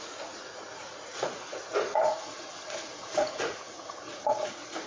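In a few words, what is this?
pouring liquid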